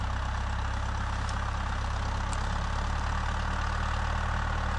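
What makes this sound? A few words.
tractor engine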